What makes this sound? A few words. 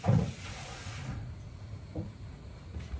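frying rice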